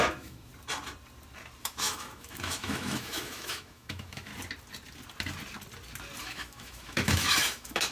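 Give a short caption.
Aluminium foil flex dryer duct being cut and pulled off its wall connection: crinkling foil with irregular sharp metallic clicks and snaps.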